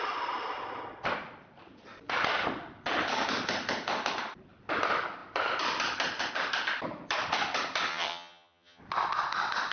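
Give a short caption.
A hammer driving nails through a wooden skirting board into the wall, in fast runs of sharp blows.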